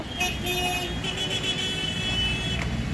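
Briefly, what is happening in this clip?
Busy street traffic: a steady low rumble of passing vehicles.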